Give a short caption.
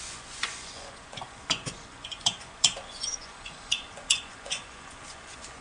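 Aluminium 70cc kit cylinder knocking and clinking against the Tomos A35 moped crankcase as it is worked down over the piston and rings.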